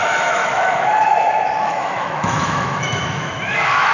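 Volleyball rally in an echoing gym: the ball struck a few times, with players and spectators shouting, the voices getting louder near the end.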